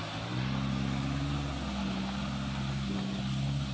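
Diesel engine of a coal-laden Isuzu Elf light truck pulling steadily under load as it drives up the slope, with a brief dip in revs about half a second in.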